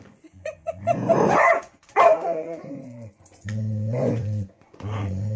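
A dog barking in play at a toy, a few loud sharp barks in the first half, then two low drawn-out growls of about a second each.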